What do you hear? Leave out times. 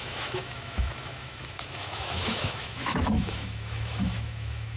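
Materials being worked by hand: irregular clicks, taps and scraping.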